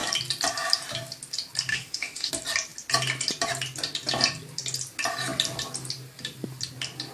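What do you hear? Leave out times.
Gulab jamun sizzling in hot frying oil, a steady fine crackle, with now and then a light scrape or clink of a metal slotted spoon in the pan.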